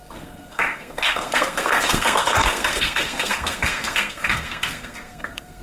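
Audience applauding: many hands clapping start about half a second in, build to a peak midway and die away shortly before the end.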